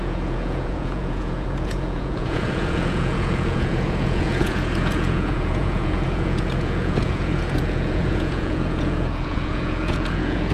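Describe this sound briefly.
Engine of a truck-mounted crane running steadily with a low, even hum, and a few light clicks over it.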